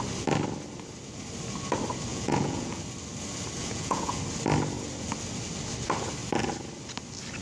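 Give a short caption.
Tennis ball rallied against a hitting wall: sharp pops of the ball coming off the racket strings and striking the wall and court.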